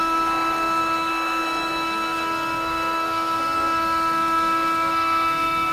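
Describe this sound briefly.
SynScan EQ5 Pro stepper motors slewing an EXOS-2 equatorial mount through a meridian flip.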